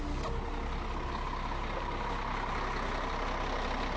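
Kässbohrer PistenBully snow groomer's diesel engine running steadily while the machine stands still, a low hum with a steady mid-pitched tone over it. A short sharp click sounds about half a second in.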